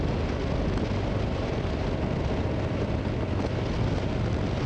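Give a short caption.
Buell XB12Scg's air-cooled V-twin running on the move, heard under heavy wind rush on a helmet-mounted microphone.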